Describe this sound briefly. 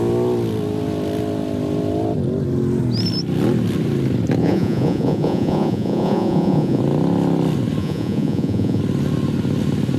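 ATV engines revving up and down in deep mud, a stuck quad's engine rising and falling in pitch.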